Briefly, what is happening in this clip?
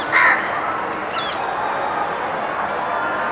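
Birds calling outdoors.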